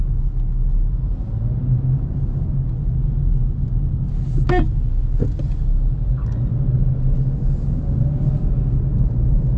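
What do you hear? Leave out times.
Engine and road rumble inside the cabin of a 2022 Kia Cerato as it pulls away in traffic and drives on, the engine note rising faintly as it gathers speed.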